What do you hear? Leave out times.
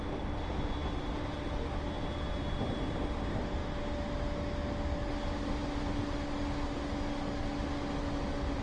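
Inside a JR East E231-series commuter train running at steady speed: a loud, even rumble of wheels on rail with a constant low hum and a faint high whine held at one pitch, and a couple of light clicks.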